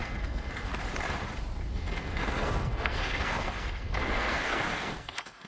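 Wind buffeting the microphone and skis hissing over snow during a downhill ski run, a loud rushing noise with uneven swells that falls away about five seconds in.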